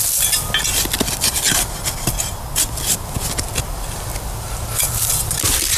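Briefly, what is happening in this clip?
Digging in sandy soil: scattered scrapes and crunches of a spade and of boots moving around the hole, over a steady low rumble.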